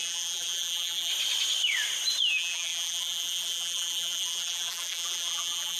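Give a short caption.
Steady outdoor chorus of insects, several high buzzing bands held without a break.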